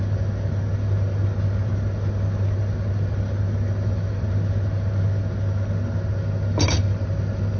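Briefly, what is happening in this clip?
Spatula stirring rice and vegetables in a cooking pot.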